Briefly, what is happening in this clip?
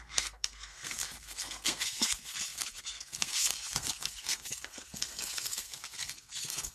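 Plastic packaging crinkling and tearing as it is handled and pulled open by hand.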